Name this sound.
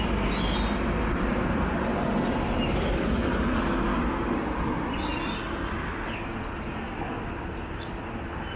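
car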